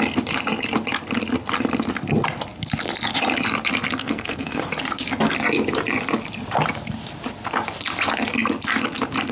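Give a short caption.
Close-miked mukbang eating sounds.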